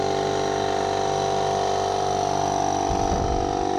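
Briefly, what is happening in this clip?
Clarke Air Industrial 110-litre air compressor switched on.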